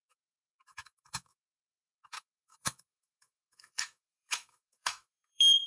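Sharp plastic clicks and snaps, about half a dozen, as batteries are pressed into a First Alert smoke and carbon monoxide alarm's battery drawer and the drawer is shut. Just before the end the alarm gives one short, loud, high-pitched beep, its power-up signal on getting fresh batteries.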